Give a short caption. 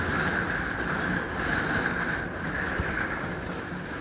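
Strong gusty wind driving heavy rain in a severe thunderstorm: a loud, steady rush that swells and eases with each gust, with wind buffeting the microphone.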